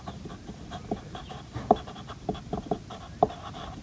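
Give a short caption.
Coloured pencil writing on paper: faint scratching strokes with small, irregular ticks as the letters are formed.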